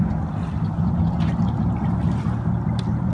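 Steady low engine hum of a motorboat, with no change in pitch.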